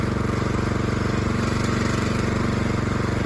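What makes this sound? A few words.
engine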